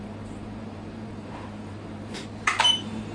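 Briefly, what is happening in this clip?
Xiangqi pieces set down with sharp clacks on a wooden board, with clicks from the game clock.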